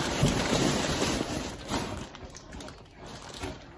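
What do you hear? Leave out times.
Packaging rustling and crinkling while it is rummaged through.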